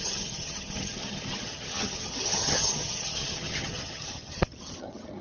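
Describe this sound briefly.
An RGB LED strip and its plastic reel being handled and unwound by hand.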